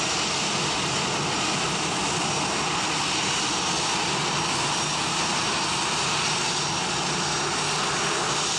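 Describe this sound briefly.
Airbus A320-200's twin jet engines running at low power as the airliner rolls slowly along the runway: a steady, loud engine noise with a high whine.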